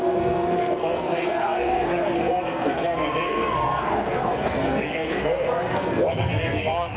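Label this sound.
motorcycle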